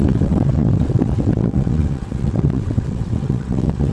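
Wind buffeting the microphone: a gusting low rumble that eases slightly about halfway through.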